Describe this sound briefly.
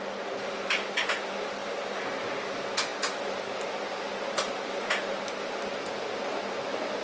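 Steady hum inside a moving TTC streetcar, its ventilation and drive running with a low steady drone.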